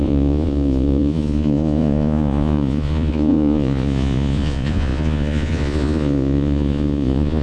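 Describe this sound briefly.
Motorcycle engine running steadily under way.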